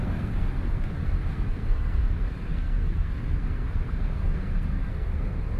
Guoxing 1st St., Hualien City - Sitting intersection
Station regional environmental sounds, In front of a convenience store, Traffic Sound, Binaural recordings, Sony PCM D50+ Soundman OKM II